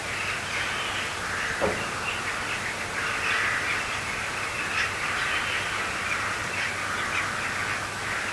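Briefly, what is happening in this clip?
A steady, dense chorus of animal calls, a busy chatter that never stops.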